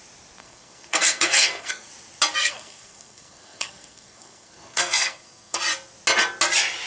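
Metal griddle spatula scraping scrambled eggs across the steel cooktop of a Blackstone griddle and scooping them up, in about six short scrapes with a single sharp click in the middle. The eggs come off easily, a sign of a well-seasoned surface.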